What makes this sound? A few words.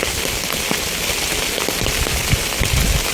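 rain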